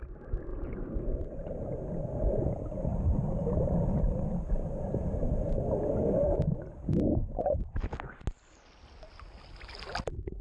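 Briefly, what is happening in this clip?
Muffled underwater rumble and water sloshing against a submerged camera housing, with bursts of splashing as the camera breaks the surface and goes back under.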